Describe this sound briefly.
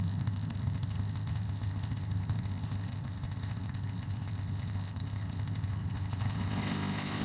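Rolls-Royce Merlin V12 engines of a Hawker Hurricane and a Supermarine Spitfire idling steadily.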